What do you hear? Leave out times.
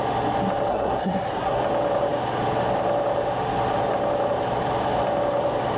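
Electric drill motor running steadily, drilling the punch-marked holes.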